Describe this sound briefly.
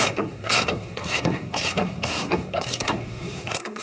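Ratchet wrench clicking in quick runs of strokes as it tightens a nut on a car's front suspension.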